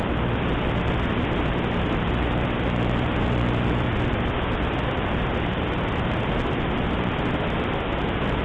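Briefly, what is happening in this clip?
FPV racing quadcopter in fast flight: its motors and propellers make a loud, steady rushing noise with a low hum that comes and goes. The sound is picked up through the drone's analog video-link audio.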